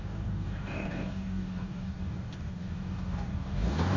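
Jeep Comanche pickup's engine running at low revs under load as it crawls up a rock ledge, then revving up sharply near the end.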